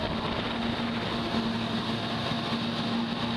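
Jet ski engine running at speed: a steady drone that edges slightly higher in pitch, over the rush of water and spray against the hull.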